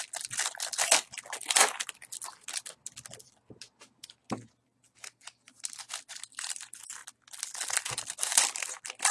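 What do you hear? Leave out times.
Foil trading-card pack wrappers being torn open and crumpled by hand, crinkling in several spells with short pauses between them.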